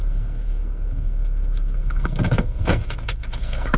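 Car cabin noise: the steady low rumble of the car moving. From about two seconds in comes a run of sharp clicks and knocks, the loudest near the end.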